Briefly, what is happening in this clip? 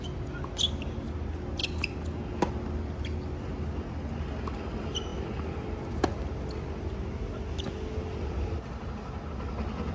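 Tennis balls struck by racquets and bouncing on a hard court during play.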